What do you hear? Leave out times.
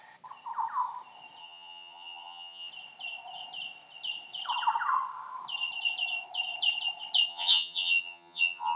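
Soprano pipistrelle echolocation calls recorded with an Echo Meter Touch 2 Pro bat detector and played back time-expanded to audible pitch.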